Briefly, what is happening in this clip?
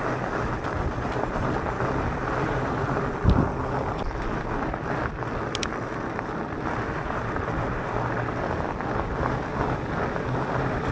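Fat-tyre electric mountain bike rolling over a coarse gravel road: a steady rumble and crunch of the tyres on the gravel with wind rushing over the microphone, and an occasional knock from a bump.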